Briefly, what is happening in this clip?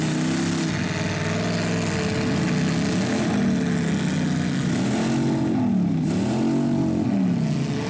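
Demolition derby car engines running hard, revving up and dropping back again and again.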